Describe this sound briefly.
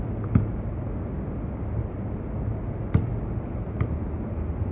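Basketball bouncing on an outdoor hard court: short, sharp thuds at irregular intervals, about eight in all, over a steady low background hum.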